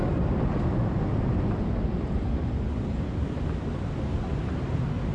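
Ocean surf breaking and washing up a sandy beach: a steady, even rush, mixed with wind buffeting the microphone.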